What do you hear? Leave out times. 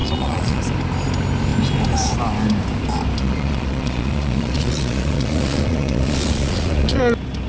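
Steady engine and road noise inside a moving car's cabin.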